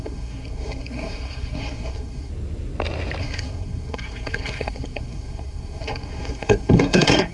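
A small hooked catfish splashing at the surface beside the canoe, in one loud burst of splashing near the end; before it, only faint water sounds.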